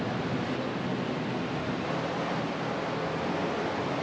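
Loud, steady rushing background noise with no distinct events, the ambient din of a crowded livestock barn.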